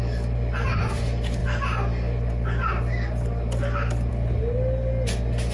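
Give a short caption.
A steady low hum.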